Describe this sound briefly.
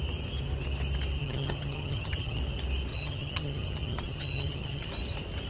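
Night-time insect chorus: a steady high trilling.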